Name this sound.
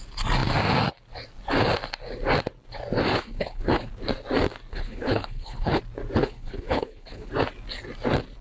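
ice chewing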